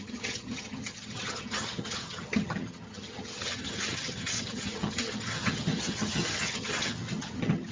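Thin clear plastic bag rustling and crinkling faintly as boxes are slid out of it and handled, with a few soft knocks.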